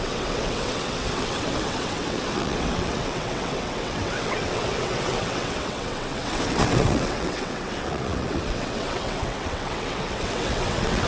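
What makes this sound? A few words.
ocean waves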